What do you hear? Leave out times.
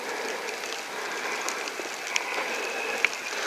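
Steady faint hiss of outdoor air noise with a few small sharp ticks scattered through it.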